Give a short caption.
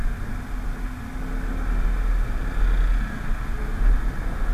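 Motorcycle under way: a steady low rumble of engine, tyres and wind, with faint engine tones that rise and fall.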